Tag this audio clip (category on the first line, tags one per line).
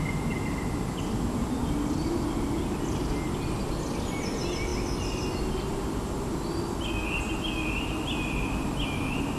Soundscapes > Nature
field-recording
sound-installation
raspberry-pi
phenological-recording
data-to-sound
natural-soundscape
artistic-intervention
modified-soundscape
soundscape
weather-data
nature
Dendrophone
alice-holt-forest